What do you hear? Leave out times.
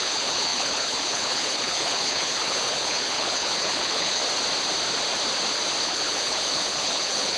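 Steady rush of a fast-flowing river, an even wash of water noise with a steady high hiss over it that does not change.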